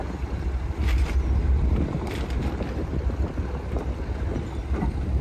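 Wind buffeting the microphone in a steady low rumble, with a few light knocks about one and two seconds in from fish and plastic crates being handled on the boat's deck.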